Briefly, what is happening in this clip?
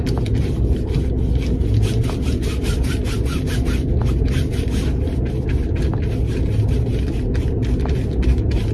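Paintbrush stroking acrylic paint onto canvas paper.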